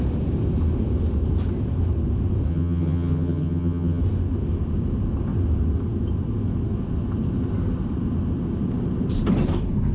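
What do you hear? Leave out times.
London Underground 1973 stock train running through a tube tunnel, heard from inside the carriage: a loud, steady rumble of wheels and running gear.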